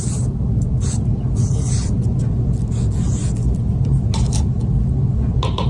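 Cotton swab wet with baking-soda ink brushing across paper in soft strokes while a message is written, over a steady low hum. A few light taps near the end as the swab is dipped back into the plastic cup of ink.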